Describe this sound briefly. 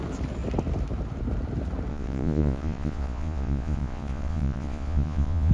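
Low rumble of a vehicle's engine as it creeps slowly forward, with wind buffeting the microphone.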